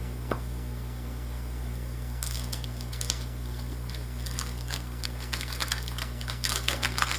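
Paper wrapper of a 1988 Topps Big Baseball Cards pack crinkling and tearing as it is peeled open by hand. It starts a little under a third of the way in and gets louder near the end, after a single light click about half a second in.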